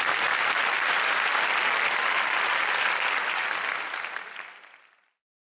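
Audience in a concert hall applauding, dense and steady, then fading away to silence after about four seconds.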